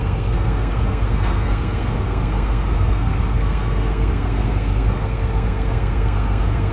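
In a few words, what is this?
diesel locomotive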